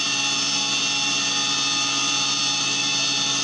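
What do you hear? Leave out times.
CNC milling machine cutting a metal block with an end mill under coolant spray: a steady high whine of several held tones over a hiss.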